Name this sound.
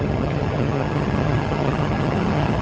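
train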